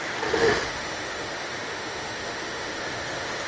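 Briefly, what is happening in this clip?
A 4x4 crawling slowly down a rocky track, its engine faint under a steady hiss of wind on the microphone.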